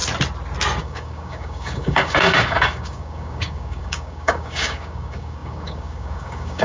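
Small handling noises from things being moved about on a desk: scattered light clicks and knocks, with a louder cluster of rustling knocks about two and a half seconds in.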